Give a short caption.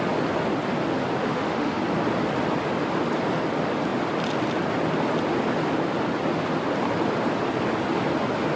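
Steady rush of flowing river water.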